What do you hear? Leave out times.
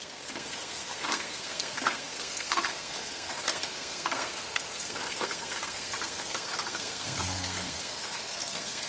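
Heavy rain falling steadily, with many sharp individual drop hits standing out.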